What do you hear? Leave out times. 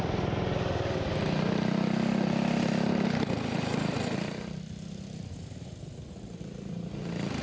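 Mini bike's Tillotson 225cc single-cylinder engine running under way.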